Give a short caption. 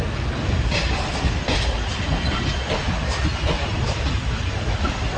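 Indian Railways express passenger coach running at speed through a station yard, heard from the open doorway. A steady low rumble carries irregular sharp clacks as the wheels pass over rail joints and crossings.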